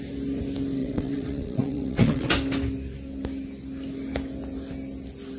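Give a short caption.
Steady low electrical hum.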